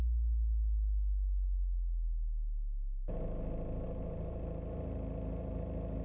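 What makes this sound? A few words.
motorcycle engine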